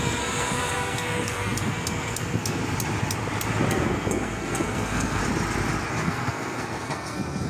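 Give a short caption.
Commuter Line Jenggala diesel multiple unit passing close by.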